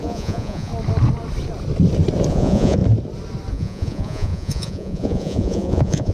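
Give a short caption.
Side-by-side UTV engines running.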